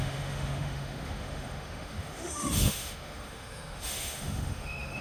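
Diesel semi-truck engine rumbling low as the tractor-trailer creeps through a tight turn, with two short, sharp hisses of air from its air brakes, about three and four seconds in.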